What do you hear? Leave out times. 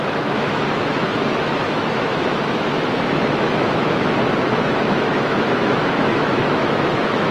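Sea waves breaking in low lines and washing over a wide, flat sandy beach: a steady, even rush of surf with little rise and fall.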